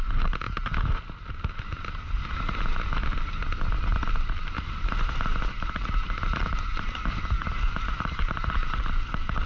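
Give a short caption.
Mountain bike riding along a dirt trail: a continuous rumble with dense crackling and rattling from the tyres and bike over the ground, and wind on the microphone.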